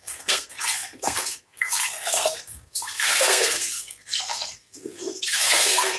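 Young puppies sucking and slurping milk from a bottle teat: wet sucking and smacking in uneven bursts of up to a second, dying away shortly before the end.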